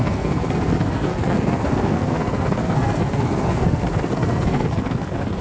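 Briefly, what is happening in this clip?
Steady aircraft engine noise.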